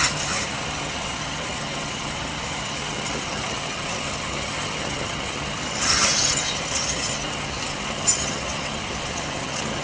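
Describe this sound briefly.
Push broom and shovel scraping crash debris off an icy road.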